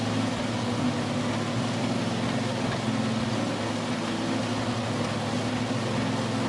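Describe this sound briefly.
Heavy engine of a mobile car shredder running steadily, a constant low drone with broad mechanical noise over it.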